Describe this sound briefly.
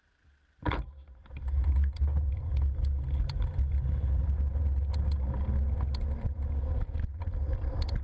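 Wind rumbling steadily over a helmet- or bike-mounted action-camera microphone while cycling, with road noise, a steady hum and scattered ticks.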